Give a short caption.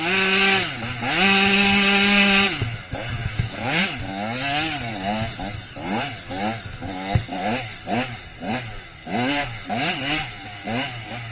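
Off-road dirt bike engine under hard riding, its pitch climbing and dropping again and again as the throttle is worked through the gears.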